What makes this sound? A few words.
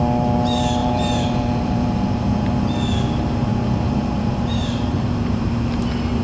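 humming voice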